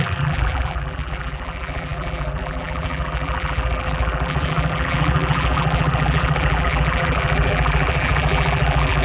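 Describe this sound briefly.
Honda MSX125's small air-cooled single-cylinder four-stroke engine idling steadily.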